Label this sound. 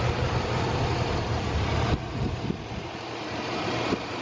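truck engine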